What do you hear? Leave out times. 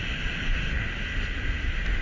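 Skis hissing and scraping over firm groomed snow through a series of turns.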